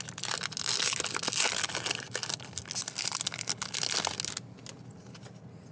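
Foil Pokémon card booster pack being torn open and crinkled in the hands, a dense crackling rustle that stops about four seconds in.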